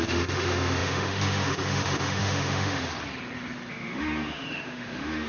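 A motor engine running steadily, which drops away about two and a half seconds in; fainter engine sound with brief rises and falls in pitch follows.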